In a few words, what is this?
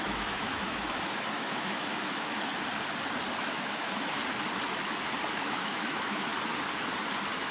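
stream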